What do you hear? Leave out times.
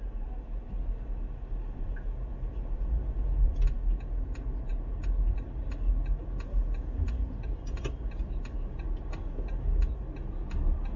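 Steady low road and engine rumble inside a moving car.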